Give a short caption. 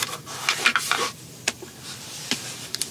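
Cloth rubbing over the plastic body of a Panasonic AVCCAM camcorder in short wiping strokes.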